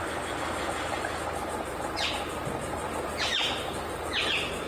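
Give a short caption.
Chicken curry boiling hard in a pot on an induction cooktop, a steady hiss.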